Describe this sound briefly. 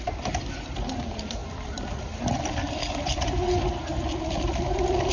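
Bicycle riding along a dirt trail: tyres rolling over dirt and fallen leaves, with scattered clicks and rattles from the bike over bumps and wind rumbling on the microphone.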